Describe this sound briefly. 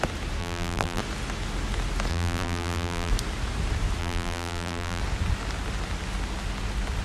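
Steady rain falling on a city street: an even hiss.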